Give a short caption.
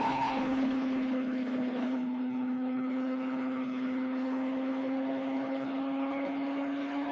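Suzuki GSX-R 750's inline-four engine heard from on board at track speed, with wind rushing past. The engine note holds steady.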